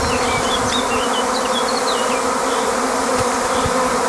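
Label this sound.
bee swarm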